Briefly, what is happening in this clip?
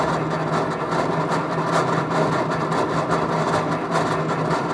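Transducers vibrating the body of an overhead projector and a sheet of transparent paper, which act as loudspeakers: a loud, dense buzzing drone with steady hum tones and a fast flutter running through it.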